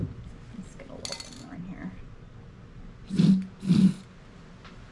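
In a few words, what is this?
spray paint can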